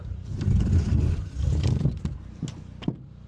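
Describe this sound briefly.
Scrap wood pieces knocking and clattering as they are tossed into a wooden crate, with irregular handling noise between the knocks.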